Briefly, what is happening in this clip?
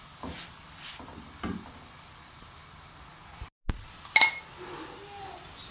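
Cooking utensils knocking against a non-stick frying pan.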